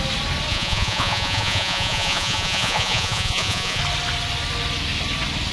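Tongkol (mackerel tuna) frying in oil in a wok over a gas burner: a steady crackling sizzle.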